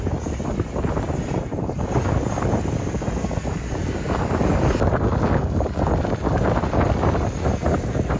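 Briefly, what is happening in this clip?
Stiff sea breeze buffeting the microphone aboard a sailing boat: a heavy, gusting rumble that rises and falls.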